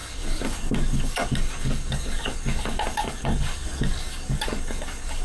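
Marker pen writing on a whiteboard: irregular light taps and scratchy strokes, a few per second, as letters are written.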